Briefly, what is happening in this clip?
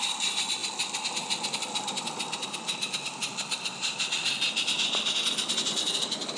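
G-scale garden-railway model steam locomotive running with its carriages: a steady hiss of steam and a quick chuffing, with the wheels rattling over the track.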